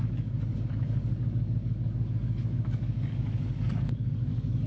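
Holden VN SS Commodore's 5-litre V8 idling and creeping along at walking pace, a steady low rumble heard from inside the cabin.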